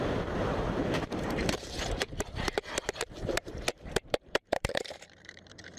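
Steady rush of wind and road noise from a motorcycle at speed, then, about a second in, a rapid irregular run of hard knocks and scrapes as the crashing motorcycle's camera tumbles and strikes the ground, ending in a much quieter hiss once it comes to rest.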